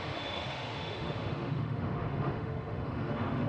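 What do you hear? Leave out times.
Jet airliner engines running.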